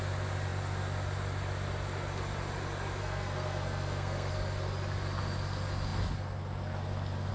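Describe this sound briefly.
Wind rumbling on the microphone over a steady low hum in a lot of parked trucks.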